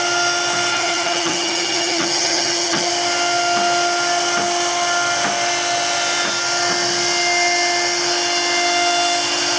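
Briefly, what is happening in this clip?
CNC wood router's HSD spindle running with a steady whine while its bit mills a profile groove along a solid wood panel, over a constant hiss of cutting.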